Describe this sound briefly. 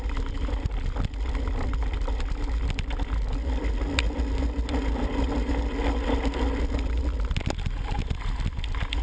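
Wind rushing over a helmet camera's microphone as a cyclocross bike is ridden at speed, with the rumble of the tyres over dirt and grass and scattered clicks and rattles from the bike.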